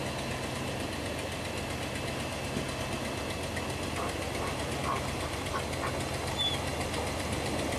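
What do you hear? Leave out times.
Off-road 4x4 engine running steadily, growing gradually louder.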